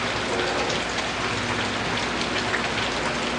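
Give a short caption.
Steady rain falling, a constant hiss with scattered drops ticking on nearby surfaces.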